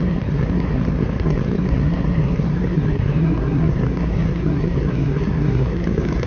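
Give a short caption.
Allis-Chalmers 712H garden tractor engine running steadily.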